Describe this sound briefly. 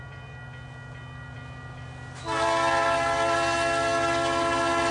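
CP SD60 diesel locomotive approaching with its engine rumbling, sounding two long blasts of its air horn.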